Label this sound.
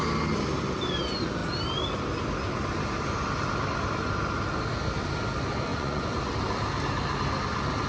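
fire truck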